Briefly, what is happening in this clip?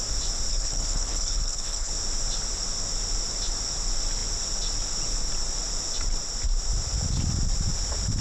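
Steady high-pitched insect chorus of crickets trilling without pause, over a low wind rumble on the microphone.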